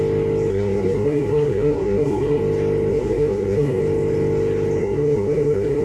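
A steady, unchanging hum with one strong tone. The mixture being poured into the pot makes no sound that stands out from it.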